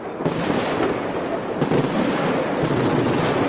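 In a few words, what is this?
fireworks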